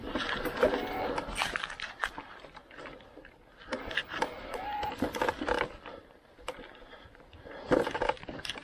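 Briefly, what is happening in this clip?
Canyon Spectral:ON e-mountain bike riding a leaf-covered trail: the mid-drive motor whines, its pitch gliding up and holding as the assist pulls, over rolling tyre noise and rattling knocks from the bike over bumps.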